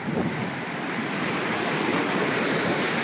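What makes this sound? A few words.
ocean waves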